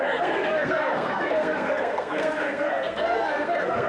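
A group of men chanting and shouting together in a mock haka, several voices overlapping.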